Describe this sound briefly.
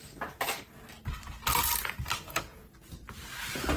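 Thin metal cutting dies and clear plastic die-cutting plates being handled and put away: scattered light clicks and clinks with rustling.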